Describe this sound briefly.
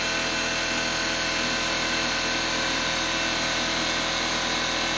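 An air compressor runs steadily and loudly while it pressurizes a resin-casting pressure pot toward about 50 psi.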